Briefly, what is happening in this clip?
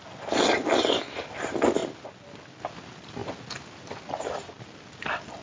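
Close-up eating sounds: a man chewing big hand-fed mouthfuls of oily chicken chow mein and curry.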